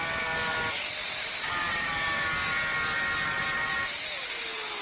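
Angle grinder with a metal-cutting disc running and cutting into a sunmica laminate sheet, its high whine shifting in pitch as the cut loads it. About three and a half seconds in it is switched off and winds down, its hum falling steadily in pitch.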